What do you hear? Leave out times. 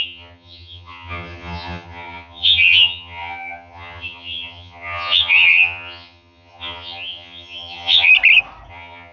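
Red-whiskered bulbul singing.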